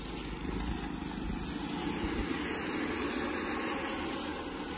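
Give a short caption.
Road traffic going by.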